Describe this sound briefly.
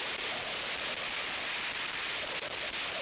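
Loud, distorted wind rush buffeting an action camera's microphone on a motorcycle moving at road speed, a steady hiss with a few brief dropouts.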